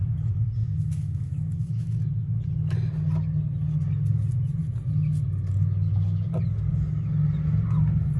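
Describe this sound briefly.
A steady low rumble throughout, with a few faint clicks and rustles of straw and eggs being handled in the nest.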